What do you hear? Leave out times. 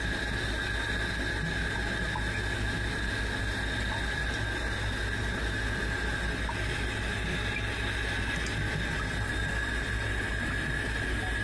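Water running steadily from a pull-out sink hose into a full washbasin, with a steady whistling tone over the rush of water.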